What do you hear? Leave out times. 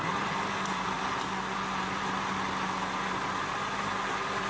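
A 700 W electric countertop blender running steadily, blending soursop pulp with water and sugar into juice.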